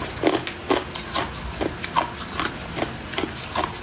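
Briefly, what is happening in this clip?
Hard clear ice cracking, crunching and clinking against a glass and a metal spoon, a dense run of sharp, irregular clicks and cracks as the ice is scraped, handled and bitten.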